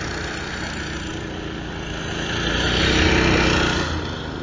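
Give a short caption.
Go-kart engine running.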